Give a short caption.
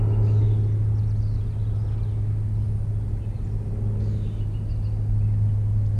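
A steady low rumble with faint high chirps now and then.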